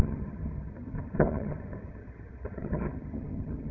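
Sheet of paper being folded and creased by hand on a hard floor: faint, scattered rustles and scrapes, the sharpest about one and a half seconds in.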